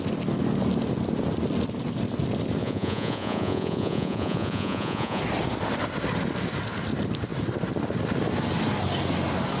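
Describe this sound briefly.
Steady road traffic noise from cars, vans and motorcycles, heard while riding along the highway.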